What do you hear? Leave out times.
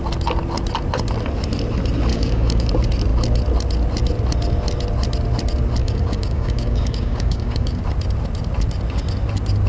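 Hand-held Mityvac vacuum pump squeezed over and over, a run of small irregular clicks, drawing vacuum on a clutch master cylinder reservoir to pull air out of the hydraulic clutch line, over a steady low rumble.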